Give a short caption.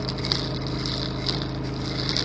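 Gold flakes and small pickers trickling through a plastic funnel into a small glass vial.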